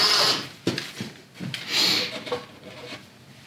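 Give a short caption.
A wooden layout baseboard being lowered and shuffled into place on its framework.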